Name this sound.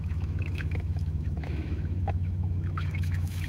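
dog splashing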